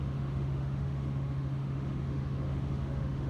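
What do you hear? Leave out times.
Helicopter heard from inside the cabin in steady flight: a constant low hum from the engine and rotors over an even rushing noise, unchanging throughout.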